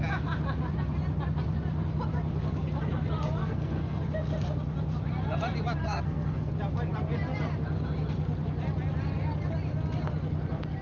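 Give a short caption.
Boat engine idling steadily at the quayside, a constant low hum, with people talking over it.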